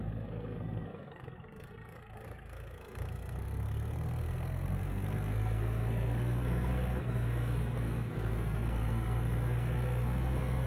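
Mahindra 415 DI tractor's diesel engine running at idle, then louder from about two and a half seconds in and holding a steady note as it pulls away with a trolley loaded with soil.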